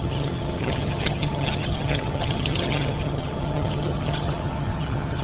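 Wind rumbling on the microphone, with scattered light clicks from a spinning reel being cranked while a hooked fish pulls on the line. A faint steady high whine runs underneath.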